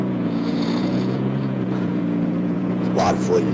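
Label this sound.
train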